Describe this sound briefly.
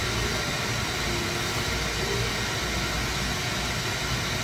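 Steady rushing hiss of a glassworking torch flame burning while a glass tube is heated.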